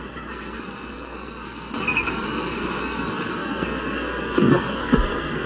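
Steady rushing noise of moving water, getting louder about one and a half seconds in, with two dull thumps near the end.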